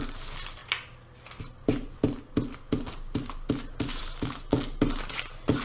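Glue stick rubbed back and forth over paper lying on tissue paper, a quick rhythmic run of scrubbing strokes at about three a second, with a short pause about half a second in.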